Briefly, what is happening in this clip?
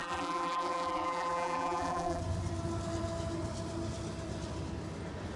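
Union Pacific diesel freight locomotive sounding its air horn for a grade crossing.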